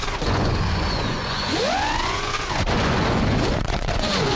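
FPV quadcopter's electric motors and folding props whining, the pitch swooping up and back down about two seconds in and dipping again near the end as the throttle changes, over a steady rush of air on the onboard microphone.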